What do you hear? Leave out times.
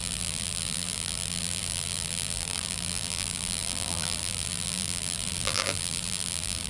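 Steady hiss with an even low rumble under it, and a few faint metallic clicks as a spanner works inside the engine's crankcase.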